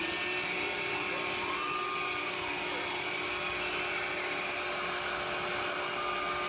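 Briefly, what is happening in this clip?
1999-built CNC router's vacuum equipment running with a steady loud rush and fixed hums.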